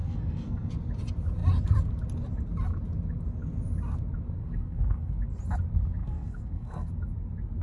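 Maltese dog whining in short high whimpers, one every second or so, over the steady low rumble of a moving car.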